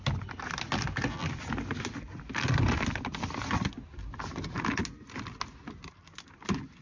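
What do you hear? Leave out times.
Plastic sheet being peeled off a car door's inner panel, crinkling and pulling away from the black sticky sealant, with irregular rustling and clicks of handling throughout and a few louder knocks against the metal door.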